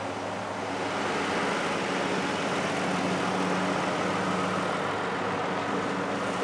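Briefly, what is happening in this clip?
Old Schlüter tractor diesel engines running under load as they drive forage harvesters chopping maize.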